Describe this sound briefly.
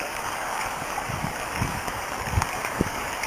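Garden fountain water trickling and splashing steadily down tiered metal basins.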